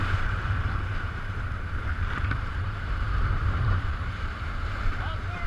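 Whitewater rapids of a river running very high, rushing steadily around an inflatable raft, with a low rumble of wind buffeting the microphone.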